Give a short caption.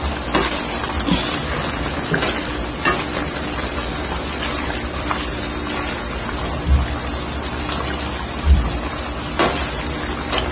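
Chicken stew simmering in a non-stick wok, a steady bubbling hiss, while a silicone spatula stirs through it. A few sharp clicks and dull knocks come from the utensils and the pan.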